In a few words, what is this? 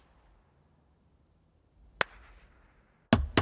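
hand clap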